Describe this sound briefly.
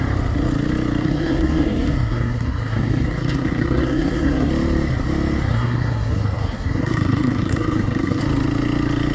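Dirt bike engine running under load on a trail, its revs rising and falling again and again with the throttle.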